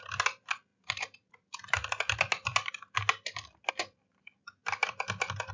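Typing on a computer keyboard: quick runs of keystrokes broken by short pauses, with a longer pause a little past the middle.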